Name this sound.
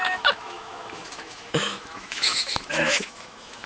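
laughter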